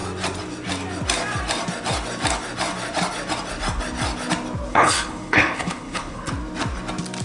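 Chef's knife chopping fresh rosemary on a wooden cutting board: a quick, steady run of knocks and scrapes of the blade on the board, with two louder hits a little past the middle.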